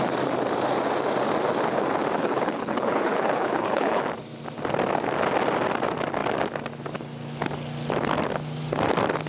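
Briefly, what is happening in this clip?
Performance powerboat engine running.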